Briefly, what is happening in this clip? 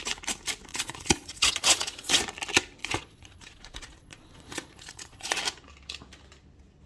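Paper sticker envelope and stickers being handled.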